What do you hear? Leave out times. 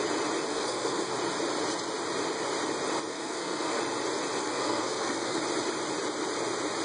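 Aloe leaf washing machine running: a steady rush of water from its spray nozzles and recirculating tank, over the hum of its motor and pump.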